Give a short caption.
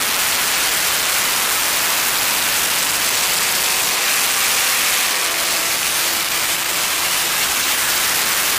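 Loud, steady wind noise buffeting a motorcycle-mounted camera's microphone at road speed, with the Honda Fireblade's engine coming through faintly beneath it at times.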